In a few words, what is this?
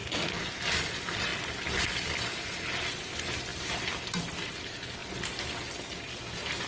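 sizzling pan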